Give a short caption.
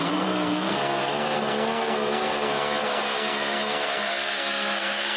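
Modified two-wheel-drive pulling truck's engine at full throttle under load as it drags the sled, its pitch climbing and wavering as the wheels spin.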